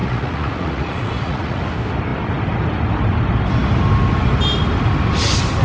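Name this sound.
diesel locomotive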